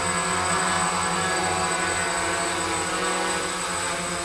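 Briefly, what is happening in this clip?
Quadcopter's four SunnySky A2212 980KV brushless motors and 10-inch propellers running with a steady buzz, heard close up from a camera mounted on its frame.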